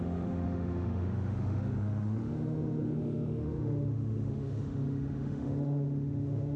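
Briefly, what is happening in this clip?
Mercury 300XS V6 two-stroke outboard running at low speed.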